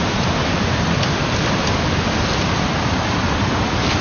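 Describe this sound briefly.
Steady rush of a large waterfall's falling water, with a few faint clicks over it.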